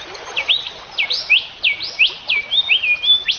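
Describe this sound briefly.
Wild songbirds singing.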